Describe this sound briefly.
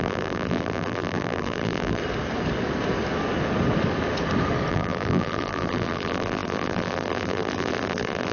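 Steady wind and rolling noise from riding an electric unicycle.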